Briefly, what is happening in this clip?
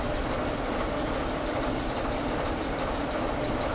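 Diesel locomotive engine running with a steady drone. It grows a little louder.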